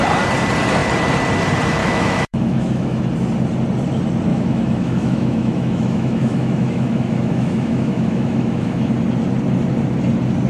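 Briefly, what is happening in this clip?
Steady rumble and hiss of a ship under way, with a faint high whistle.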